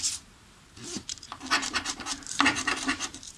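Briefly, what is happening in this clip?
A round plastic scraper rubbing the coating off a paper lottery scratch card in runs of quick back-and-forth strokes.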